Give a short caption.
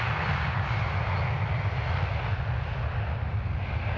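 Boeing 767-400ER's twin turbofan engines at takeoff power during the takeoff roll.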